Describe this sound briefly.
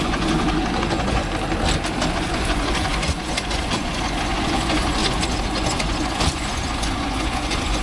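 Mahindra 605 tractor's diesel engine running steadily at a constant pitch, driving a rotavator through the soil.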